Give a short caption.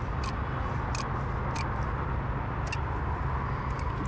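Steady rumble of city traffic heard from high on a building.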